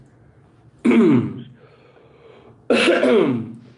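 A man clearing his throat twice, once about a second in and again near the end, each a short, loud sound that falls in pitch as it fades.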